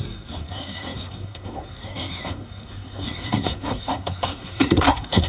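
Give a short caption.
Kitchen knife scraping and paring a carrot.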